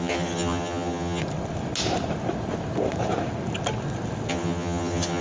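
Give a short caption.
Small wood campfire crackling.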